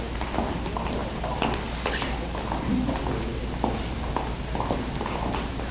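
Several dancers' shoes stepping and tapping on a hard floor as they travel round in a circle: irregular light taps and scuffs over a steady low hum.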